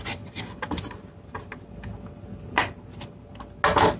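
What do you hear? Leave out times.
Small screwdriver driving screws into a circuit board inside a plastic enclosure: irregular clicks, scrapes and taps of the tool against the screws, board and case, with a few sharper, louder clicks among them.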